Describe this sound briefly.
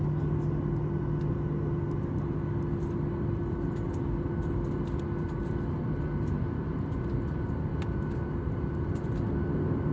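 Boeing 737-800's CFM56 jet engines running at taxi power, heard inside the passenger cabin as a steady hum and whine.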